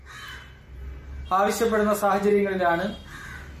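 A man speaking Malayalam, with a faint, harsh bird call in the background during the first second, before he speaks.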